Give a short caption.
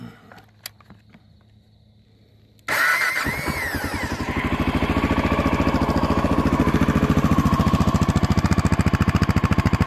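2002 Honda XR650L's single-cylinder engine, fitted with an FMF Power Bomb header.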